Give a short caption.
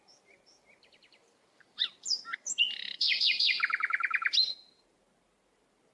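A songbird singing.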